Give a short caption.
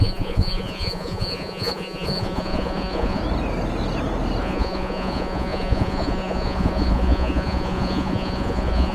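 Outdoor ambience by a river: an insect, a cricket, keeps up an even, high chirping over a steady rushing noise with a low rumble. There are a few short higher chirps now and then.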